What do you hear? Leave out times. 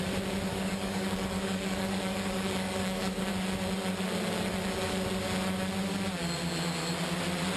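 Motor and propellers of the Darley Stinger FPV aircraft running with a steady hum, picked up by the camera mounted on it, under a wash of wind noise.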